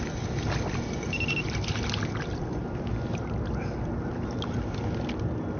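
Water lapping and sloshing against the hull of a sit-on-top fishing kayak, with scattered small clicks and knocks from the angler handling rod and gear while landing a fish.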